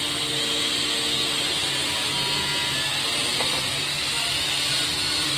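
Steady background hum and hiss, with one faint light click about three seconds in.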